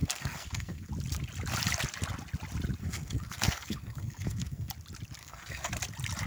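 Wind buffeting the microphone over sea water lapping against a small boat's hull: an irregular, gusting low rumble with faint splashy hiss.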